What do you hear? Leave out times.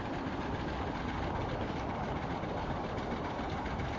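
2-6-0 steam locomotive working upgrade, heard from the fireman's side of the cab: a loud, steady, unbroken running noise of the engine and its wheels on the rails.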